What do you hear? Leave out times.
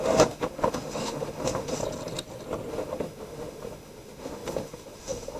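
3D-printed plastic turntable turning slowly as its small wheel is turned by hand, its printed mechanism rattling, scraping and clicking with quite a lot of noise.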